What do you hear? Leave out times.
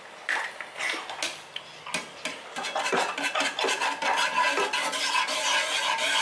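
A metal utensil stirring an egg into warm milk and melted butter in a small saucepan, clinking against the pan.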